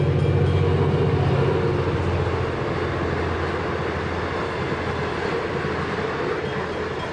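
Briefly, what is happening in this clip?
A Westinghouse hybrid level-crossing bell rings with a rapid, steady pulse as a V/Line passenger train passes.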